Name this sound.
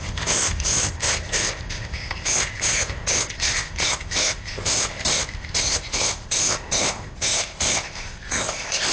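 spray can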